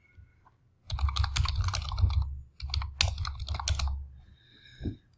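Typing on a computer keyboard in two quick runs of key clicks, then a single sharp click near the end.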